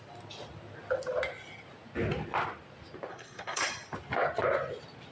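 Kitchen utensils and a food chopper being handled: several separate knocks and clinks as the plastic spatula and spoon are put down and the chopper's steel motor head is fitted onto its bowl, the loudest a little before four and a half seconds in. The chopper's motor is not running.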